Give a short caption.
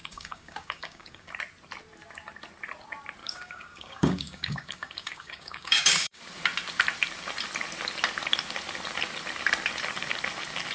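Halved eggplants frying in hot oil in a wok.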